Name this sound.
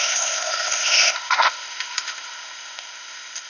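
knife sharpening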